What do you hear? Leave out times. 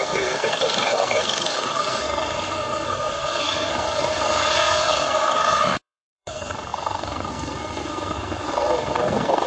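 Helibras HM-1 Panther twin-turbine helicopter with a shrouded fenestron tail rotor, running at takeoff power as it lifts into a hover and departs: a loud, steady turbine whine over the beating of the main rotor.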